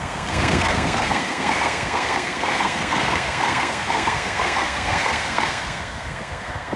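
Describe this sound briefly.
Two coupled Hitachi Class 800 trains passing at speed.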